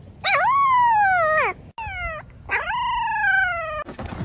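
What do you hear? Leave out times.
A puppy whimpering.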